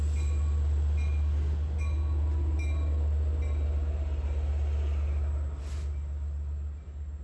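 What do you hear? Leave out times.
Bilevel commuter train pulling in alongside the platform and coming to a stop.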